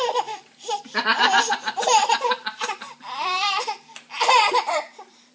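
Baby laughing in about five bursts with short pauses between: the fits of laughter of an overtired baby.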